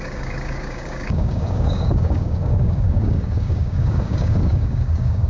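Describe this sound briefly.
A steady low hum.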